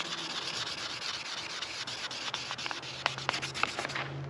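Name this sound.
cloth rubbing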